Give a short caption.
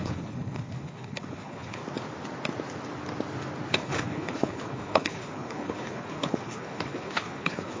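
Footsteps of 10-inch-heeled Pleaser BEYOND-2020 platform boots on concrete.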